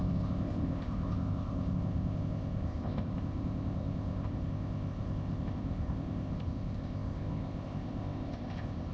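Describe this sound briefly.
JCB backhoe loader's diesel engine running as the machine works, its pitch rising and falling as it is throttled.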